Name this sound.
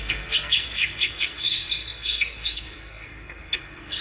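animal call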